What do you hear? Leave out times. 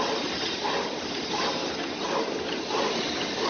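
Rolling bag making machine running: a steady mechanical clatter of rollers and plastic film feeding through.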